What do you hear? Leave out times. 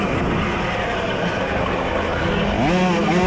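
Puch Maxi moped's small two-stroke engine running at high revs.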